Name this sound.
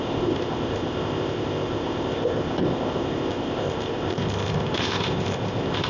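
ratchet wrench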